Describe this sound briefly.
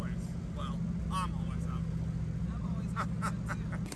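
Car engine running low and steady at slow rolling speed, heard from inside the cabin.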